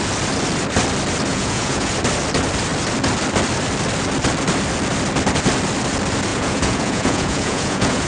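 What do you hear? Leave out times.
2014 Sea-Doo RXT-X aS personal watercraft running at full speed, about 68 mph: the supercharged Rotax engine makes a steady drone under heavy rushing wind. Irregular sharp thumps break in as the hull slaps the chop.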